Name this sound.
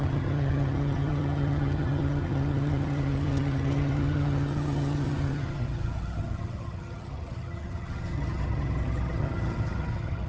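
ATV engine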